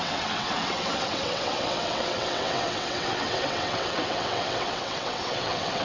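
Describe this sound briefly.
Narrow-gauge steam train of locomotive and coaches rolling past at low speed, a steady running noise of wheels on rail.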